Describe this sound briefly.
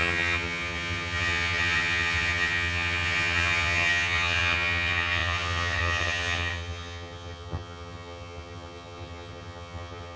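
Hyundai 25-ton truck's diesel engine running steadily, heard from inside the cab, with a low rumble and a thin high whine.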